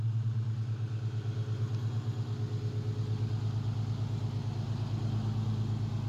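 Ford Freestar 3.9-litre V6, swapped into a Mustang, idling steadily with an even, pulsing low hum, breathing out through long-tube headers and Flowmaster 44 mufflers.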